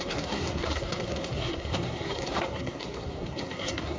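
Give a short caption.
A small fishing boat's motor and its net hauler run steadily with a constant hum while a gill net is hauled aboard. Scattered clicks and knocks sound over the hum.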